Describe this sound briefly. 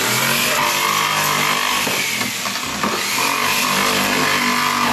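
Jigsaw cutting a hole through the thick insulated plastic lid of a large ice chest.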